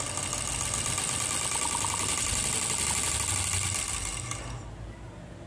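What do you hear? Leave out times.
Small homemade brushed DC motor spinning fast: a rapid mechanical buzz with the brushes ticking on the commutator.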